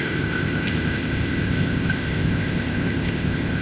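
Steady cabin noise inside a Boeing 737-800 in flight, heard at a window seat over the wing: a low rumble from its CFM56 engines and the airflow, with a steady high whine over it.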